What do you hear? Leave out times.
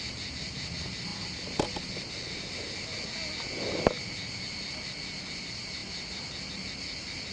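A steady, high, finely pulsing chirring of insects in the background.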